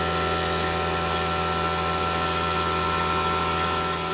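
Fieldpiece VP85 vacuum pump running steadily with a low, even hum, pulling a vacuum on an evaporator coil through the refrigeration manifold while the coil is still above 10,000 microns.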